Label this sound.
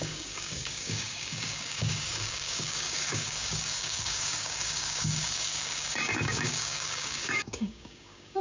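frying food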